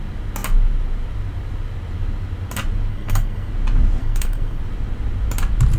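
Scattered single clicks of a computer keyboard and mouse, about six spread over several seconds, over a low steady hum.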